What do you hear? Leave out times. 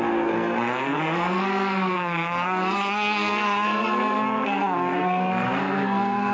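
Peugeot 205 race car's 16-valve Mi16 four-cylinder engine running hard on track.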